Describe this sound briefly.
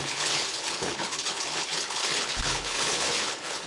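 Plastic gift bag crinkling and rustling as a boxed present is pulled out of it.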